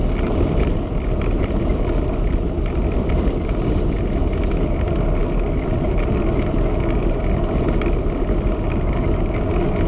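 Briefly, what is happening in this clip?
Steady wind rush buffeting the microphone of a camera on a moving bicycle, mixed with the rumble of the bicycle's tyres rolling on tarmac.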